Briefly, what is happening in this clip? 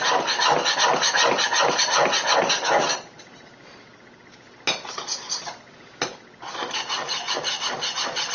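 Steel plane iron being honed freehand on an oil stone.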